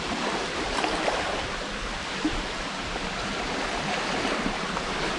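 Steady rush of water, an even hiss with no distinct events.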